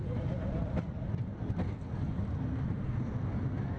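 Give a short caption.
Roller coaster train climbing its lift hill: a steady low mechanical rumble with occasional sharp clicks, and riders' voices over it.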